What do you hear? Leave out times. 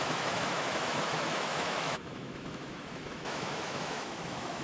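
Steady rushing of a stream's running water.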